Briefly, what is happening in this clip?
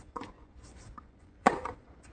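Tennis ball being hit back and forth on a hard court.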